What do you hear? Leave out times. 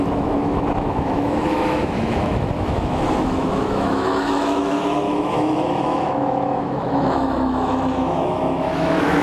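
Race truck engine heard from an on-board camera, running hard at racing speed, its pitch dipping and rising with the throttle through the turns.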